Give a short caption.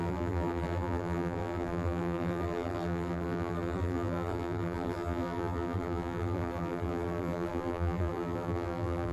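MTR M-train electric multiple unit running, heard from inside the carriage: a steady rumble of wheels and motors.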